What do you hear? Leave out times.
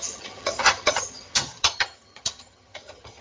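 A non-stick kadai being handled on a gas stove's burner grate: a run of sharp clicks and knocks.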